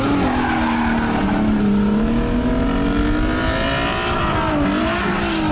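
Two cars, a Mitsubishi FTO and a Toyota Altezza, accelerating flat out side by side from a standing start. Their engines rev hard, the pitch climbing and dropping back as they change gear, with wheelspin at the launch.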